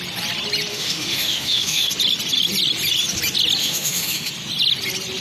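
Small birds chirping: a run of short, high chirps, several a second, over a steady background hum of noise.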